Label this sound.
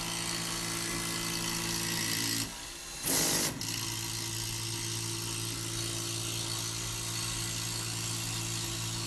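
milling machine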